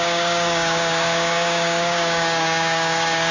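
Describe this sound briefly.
Two-stroke NAC chainsaw revving up and running at a steady high speed while cutting through logs.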